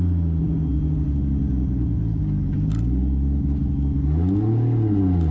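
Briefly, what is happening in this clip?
Single-turbo 2JZ straight-six of a 1995 Toyota Soarer driving through the R154 manual gearbox, heard from inside the car.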